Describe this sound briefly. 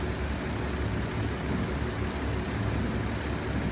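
KiHa 75 diesel railcar's engine idling steadily, a constant low hum with one faint steady tone over it.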